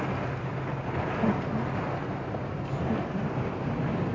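Heavy rain and strong storm wind: a steady rushing noise with a low rumble underneath.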